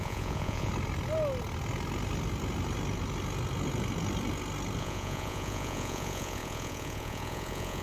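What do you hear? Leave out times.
Mahindra Tech+ 585 DI tractor's four-cylinder diesel engine running steadily under load as it pulls a rotavator through flooded paddy mud, getting gradually quieter as the tractor moves away.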